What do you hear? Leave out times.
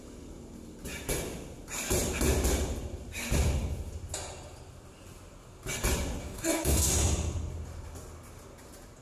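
Gloved punches and kicks landing on a hanging heavy bag: irregular thuds in quick clusters of two or three.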